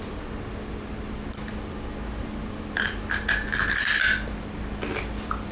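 Crisp, wet crunching and chewing of raw bitter gourd close to the microphone: a sharp snap about a second in, a cluster of crunches around the middle, and a few faint clicks after.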